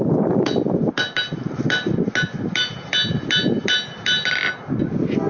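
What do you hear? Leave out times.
Hand hammer striking a glowing carbon steel bar on an anvil, each blow with a bright metallic ring.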